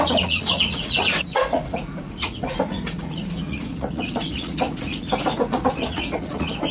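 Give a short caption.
Roosters crowing.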